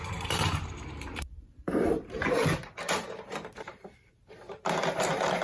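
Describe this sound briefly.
Small die-cast toy ambulance rolling down a sloped laminated chipboard board.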